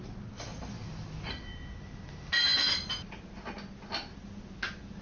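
Lug nuts being spun off a front wheel with a lug wrench: small metallic clicks and scrapes, and about two and a half seconds in one loud ringing metal clink, as of a nut or the wrench landing.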